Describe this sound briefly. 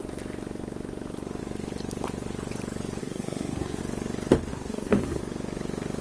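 A small engine running steadily.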